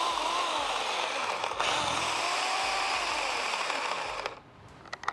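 Craftsman 14-inch 8-amp corded electric chainsaw (CMECS614) running free with the trigger held, motor and chain whirring steadily, then released about four and a half seconds in so that it stops, with a couple of faint clicks after.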